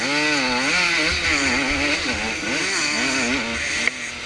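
Motocross dirt bike engine heard from on board, revving hard with its pitch rising and falling repeatedly as the throttle opens and closes through the track. About four seconds in the throttle closes: the sound drops in level and settles to a steadier, lower note.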